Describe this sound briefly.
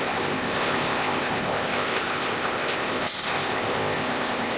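Steady, dense din of heavy factory machinery running in a machine shop.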